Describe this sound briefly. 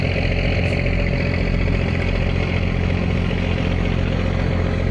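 Boat engine running steadily at an even pace, with a low drone and a steady hiss above it.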